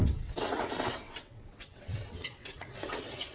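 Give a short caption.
A person eating hurriedly: a dense, irregular run of chewing and smacking sounds, with clinks of tableware.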